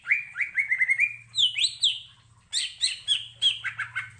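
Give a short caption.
Cucak ijo (green leafbird) singing in its choppy 'ngentrok' style: four long runs of rapid chirped notes, each run stepping down in pitch, with short pauses between them. A faint low hum runs underneath.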